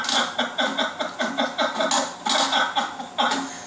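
Several men laughing hard, in a run of short rhythmic laughs, about three or four a second.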